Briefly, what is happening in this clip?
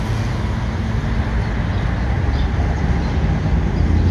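New Jersey Transit commuter train running on the elevated tracks.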